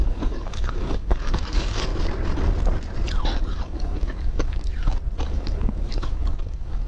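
Close-miked crunching of shaved ice, a dense run of crackly crunches and clicks, with a metal spoon digging and scraping through the ice in a plastic tub.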